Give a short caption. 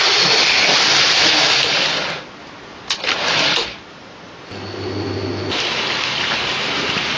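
N gauge model locomotives running on the track: a steady whirr of small electric motors and wheels on rail.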